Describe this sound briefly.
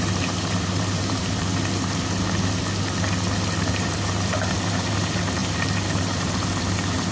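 Chicken pieces in a little water coming to the boil in a large aluminium pot: steady bubbling with scattered small pops, over a steady low hum.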